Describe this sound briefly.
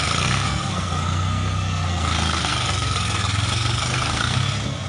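Ford 3600 tractor's three-cylinder engine running steadily as the tractor drives off, with small rises and falls in engine speed.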